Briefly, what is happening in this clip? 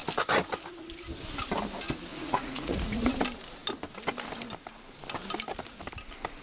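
Crampons scraping and knocking on waterfall ice, with metal gear clinking, as an ice climber abseils down the frozen fall. The sound is a run of irregular scrapes and sharp clicks.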